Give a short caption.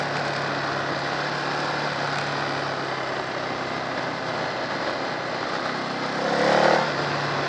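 Motorcycle engine running steadily under a constant rush of wind noise.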